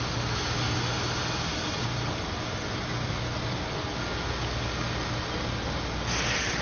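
High-rail truck's engine running with a steady low hum as the truck moves slowly along the track. A loud, short hiss with a falling high edge comes near the end.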